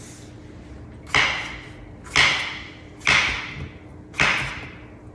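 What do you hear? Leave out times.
Kitchen knife chopping potatoes on a wooden cutting board.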